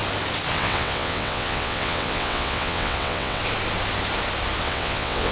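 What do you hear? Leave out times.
Dense, steady hiss and crackle of many sparklers burning at once, over a steady low hum.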